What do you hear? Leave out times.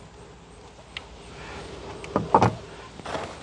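Waxed all-plastic beehive frames being lifted out of a cardboard box and set down, with brown packing paper rustling: irregular clacks, knocks and scrapes of plastic on plastic and cardboard, mixed with crinkling paper.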